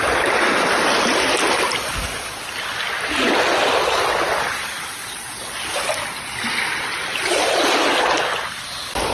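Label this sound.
waves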